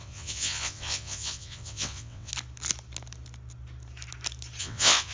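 Foil wrapper of a Pokémon TCG Generations booster pack crinkling and being torn open along the top, in many small crackles with a louder rip about four and a half seconds in.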